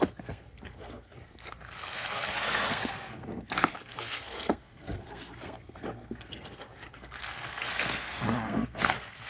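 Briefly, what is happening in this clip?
A soap-soaked sponge squeezed and plunged in a sink of foamy water.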